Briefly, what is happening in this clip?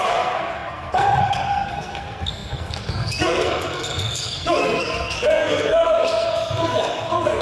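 A handball bouncing on a sports-hall floor amid players' voices and repeated long, high-pitched squeaks, echoing in the hall.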